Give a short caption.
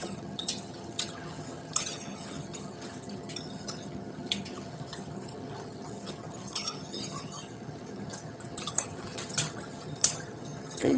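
People eating pakoras from small plates: scattered light clicks and taps of fingers and utensils on the plates, with chewing, over a steady faint hum.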